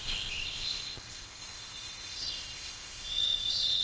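Nature ambience: small birds chirping now and then, high-pitched, over a steady outdoor background hiss.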